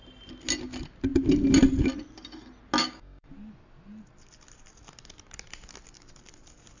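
Close-miked handling of tissue paper and art supplies on a tabletop: light clicks and knocks with a louder bump about a second in, then soft paper rustling.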